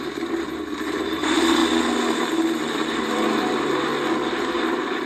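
Engines of a twin-engine Grumman HU-16 Albatross seaplane running steadily as it flies low, a film soundtrack heard through a TV speaker; it gets louder about one and a half seconds in.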